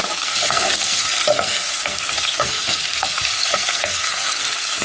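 Sliced onions sizzling in hot oil in a metal pan, with a steady hiss. A wooden spoon stirs them, scraping and knocking against the pan about every half second.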